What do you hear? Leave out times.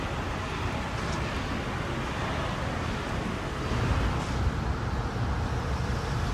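Steady street traffic noise.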